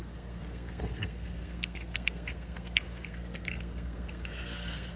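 A cat eating wet food from a stainless steel bowl: soft, irregular chewing and licking clicks, with one sharper click just after the start. A steady low hum runs underneath.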